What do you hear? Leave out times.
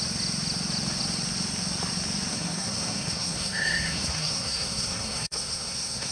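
Steady chorus of insects trilling in two high bands, with a low steady hum underneath.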